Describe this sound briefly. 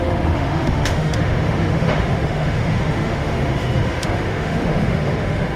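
Steady street and traffic noise, with a few short sharp clicks as metal kitchen shears snip through a roasted chicken on a steel tray.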